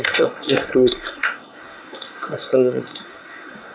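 Computer keyboard keys and mouse clicks: a quick run of sharp clicks in the first second and a half, then a few scattered ones.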